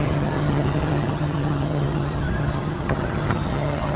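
A motor engine humming steadily in the background, fading out about a second in and leaving an even rumbling outdoor noise, with a couple of faint short chirps and clicks.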